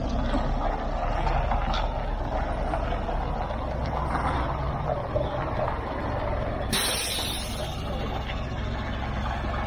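Double-decker bus engine running close by, with a sharp hiss of compressed air from the bus's air system about six and a half seconds in, lasting about a second.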